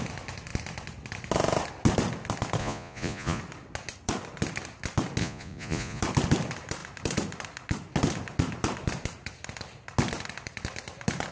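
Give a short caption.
Sustained blank small-arms fire in a mock battle.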